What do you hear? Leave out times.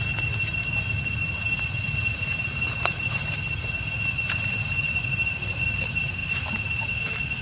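Steady, high-pitched whine of cicadas holding two constant tones, over a steady low rumble.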